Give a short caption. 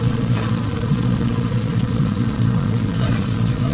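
Shrimp and seafood patties sizzling on the open grate of a Pit Boss pellet grill over a steady low hum, with metal tongs scraping and clicking against the grate several times as the food is turned.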